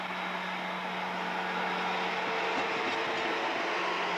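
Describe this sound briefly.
Self-propelled railway maintenance-of-way machine running along the track.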